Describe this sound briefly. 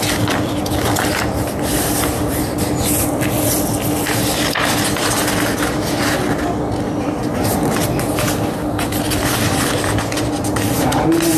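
Sheets of paper rustling and sliding over a plastic-covered table as they are folded and moved about, with a few sharp taps, two of them louder than the rest. A faint steady hum runs underneath.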